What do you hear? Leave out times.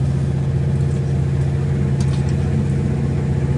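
A passenger train heard from inside the carriage as it pulls away: a steady low drone from its engine and running gear.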